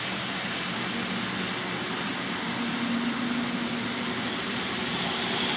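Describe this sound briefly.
Model train running on its layout track.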